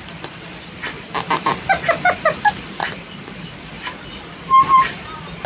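Rose-ringed parakeet giving a quick run of about eight short chattering notes, then, a couple of seconds later, two short clear whistled notes.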